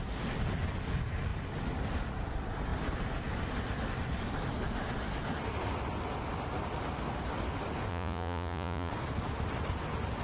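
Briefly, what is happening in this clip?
Steady wind noise buffeting the microphone from a car driving with its window open.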